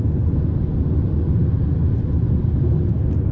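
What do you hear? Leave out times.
Road and engine noise inside a car's cabin while it drives at highway speed: a steady low rumble.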